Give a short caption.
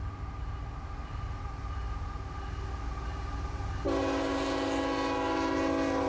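CSX ET44AH freight locomotive sounding its horn.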